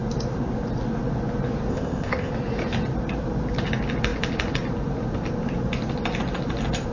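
Computer keyboard keys and mouse buttons clicking: scattered keystrokes that come in quick clusters from about two and a half seconds in.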